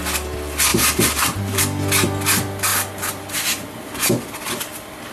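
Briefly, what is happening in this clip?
Tissue rubbing over a painted, varnished model brick wall, wiping off the mortar wash from the surface and leaving it in the joints: a series of quick, irregular scratchy strokes.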